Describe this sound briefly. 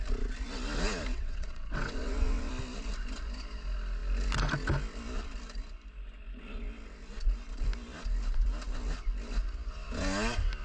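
Dirt bike engine revving up and down again and again while being ridden, with a few sharp knocks and some scraping and clatter from the bike over rough ground.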